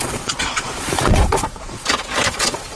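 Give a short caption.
Someone climbing into the driver's seat of a Ford truck's cab. There are a series of sharp clicks and rattles and the rustle of movement.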